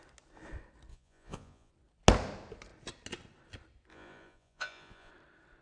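A tyre with its inner tube being forced back over the wheel rim by hand: rubbing and small clicks of rubber and metal, one loud sharp knock about two seconds in, and a short squeak a little later.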